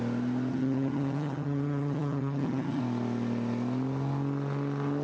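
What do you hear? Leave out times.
Pickup trucks revving hard during burnouts.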